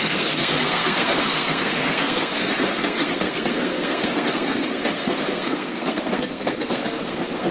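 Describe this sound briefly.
Passenger coaches of a steam-hauled train rolling past close by.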